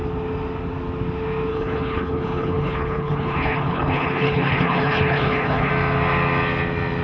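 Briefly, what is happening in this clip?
Yamaha 200 hp two-stroke V6 outboard running the boat under way, a steady engine drone.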